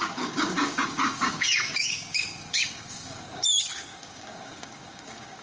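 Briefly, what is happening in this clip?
Long-tailed macaques screeching.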